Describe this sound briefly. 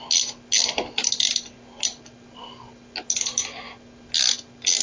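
Ratchet wrench clicking as it tightens a hose clamp on a coolant hose.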